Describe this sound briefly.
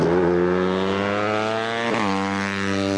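Sport motorcycles on a race circuit accelerating hard and passing by at speed, one after another. Their engine pitch climbs and falls repeatedly as they run through the gears and go past.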